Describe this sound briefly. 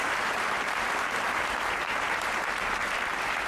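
Large concert audience applauding.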